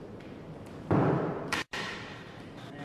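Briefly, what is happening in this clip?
Metal knock from the magnetic core drill being handled on the table.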